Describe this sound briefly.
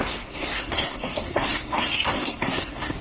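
Wire whisk beating a thick semolina batter in a plastic bowl: quick, irregular wet stirring strokes with the whisk clicking against the bowl.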